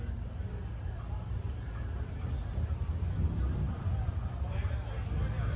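People talking in the background over a steady low rumble, the voices growing clearer near the end.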